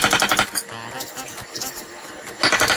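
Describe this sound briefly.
Chef's knife chopping a red onion on an end-grain wooden chopping board.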